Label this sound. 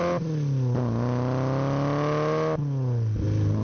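car engine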